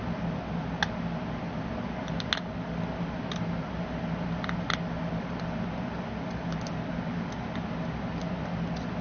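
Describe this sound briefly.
Steady machine hum at an even pitch, with scattered light clicks and ticks.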